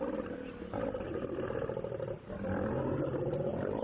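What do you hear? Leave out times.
Lions growling while attacking a crocodile.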